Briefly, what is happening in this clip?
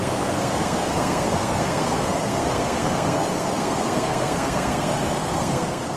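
Steady rushing of a waterfall and its mountain stream tumbling over rocks.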